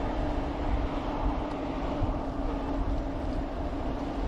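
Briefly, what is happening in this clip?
E-bike ridden fast on pavement: wind rushing over the microphone with a steady hum from the bike running underneath.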